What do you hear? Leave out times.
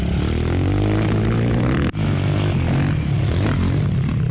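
Dirt bike engine running loud and close, revving up and easing off again and again, its pitch climbing through the gears and dropping back.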